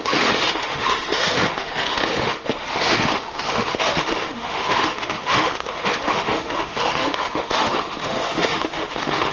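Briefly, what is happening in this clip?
Foam ice being bitten and chewed, close-miked: a dense, continuous run of crisp crunches with no pauses, two eaters' chewing layered together.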